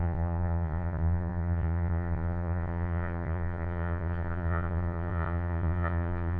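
Steady low rumble of wind on the microphone by open water. From about three seconds in it carries a run of light water splashes, roughly two a second.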